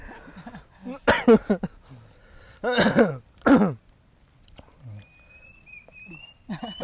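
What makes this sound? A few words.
cuckoo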